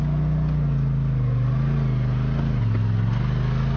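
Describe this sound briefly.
Polaris Pro XP side-by-side's engine running low and steady.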